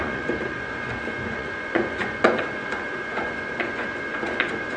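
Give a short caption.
Arc welding in short, crackling bursts, tacking a steel bracket to a car's underbody. Scattered single clicks fall between the bursts, all over a steady high-pitched hum.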